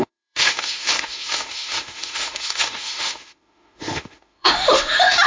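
Crisp crackling rustle of a wad of paper banknotes being flicked through by hand, for about three seconds. Near the end a louder run of rapid, rhythmic pulses begins.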